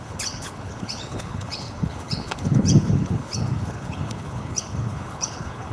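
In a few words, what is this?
bird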